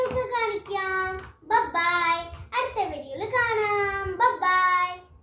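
A young girl singing in four drawn-out phrases with long held notes that slowly fall in pitch. She stops shortly before the end.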